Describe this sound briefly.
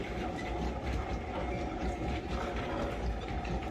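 Narrow-gauge (762 mm) sugarcane train rolling steadily past, a long string of cane wagons clattering over the rail joints with a continuous rumble and rapid clicks.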